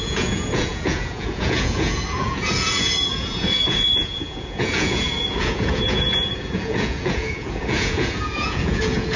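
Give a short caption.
JR Freight container train rolling past: a steady rumble of steel wheels on the rails with irregular clicks and knocks from the passing wagons, and brief high squeals now and then.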